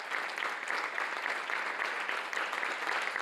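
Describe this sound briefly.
Audience applauding steadily: sustained clapping from a concert-hall crowd.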